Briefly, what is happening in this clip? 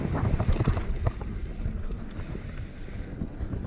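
Wind rushing over the microphone and mountain bike tyres rolling fast over a dirt singletrack, with a steady low rumble and frequent knocks and rattles from the bike hitting bumps.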